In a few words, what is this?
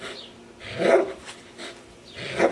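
dog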